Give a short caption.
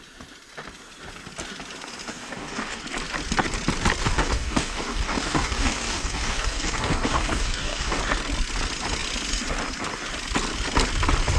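Mountain bike riding down a dirt singletrack: tyres crunching over loose dirt and leaf litter, the bike rattling and clattering over the bumps, with wind rumbling on the microphone.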